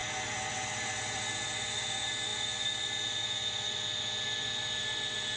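CNC turret lathe running a threading pass: a steady high machine whine from the spindle and feed drives as the threading insert feeds along the turning bar.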